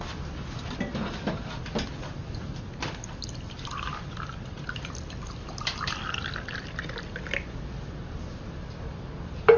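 Tea being poured from a teapot into a glass, the pitch of the pour rising as the glass fills, with a few light clinks of tableware.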